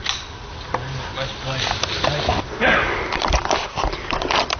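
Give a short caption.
Scattered crackling and clicking of movement in dry leaf litter and handling noise.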